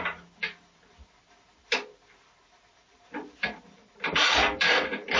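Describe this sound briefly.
Irregular knocks, clicks and clunks of wood and metal as a square wooden blank is set between the four-jaw chuck and tailstock of a stopped wood lathe and the metal tool rest is moved into place.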